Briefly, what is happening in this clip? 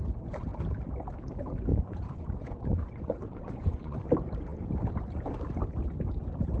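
Wind rumbling on the microphone and water lapping against a boat hull, with scattered light clicks and knocks.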